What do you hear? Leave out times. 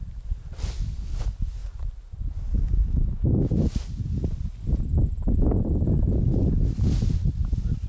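Footsteps wading through tall dry grass, the stalks swishing against legs, in irregular strokes over a heavy low rumble on the microphone.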